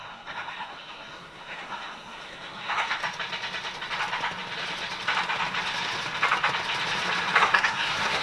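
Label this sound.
miniature train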